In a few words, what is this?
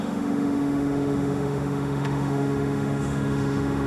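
engine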